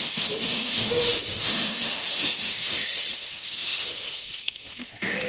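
Thin plastic bag crinkling and rustling as a hand digs into it and scoops up loose pearl millet seed, the grains pattering against the plastic; louder near the end.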